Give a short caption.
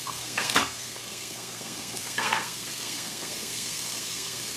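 Chicken pieces sizzling steadily as they brown in oil in an Instant Pot's inner pot.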